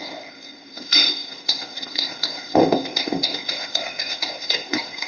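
Spoon stirring jelly crystals into boiling water in a glass measuring jug to dissolve them, ticking and clinking against the glass, with one sharp loud clink about a second in and a duller knock near three seconds.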